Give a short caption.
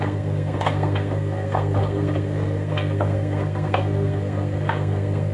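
Candy Grand'O Vita front-loading washing machine turning its drum during the wash.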